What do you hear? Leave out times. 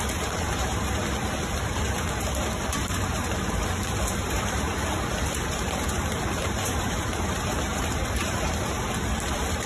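Steady rain falling on tree leaves, with scattered sharp ticks of single drops landing close by.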